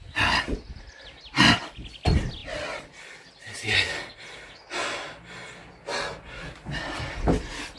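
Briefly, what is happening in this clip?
A person breathing hard after a set of 100 Navy Seal burpees.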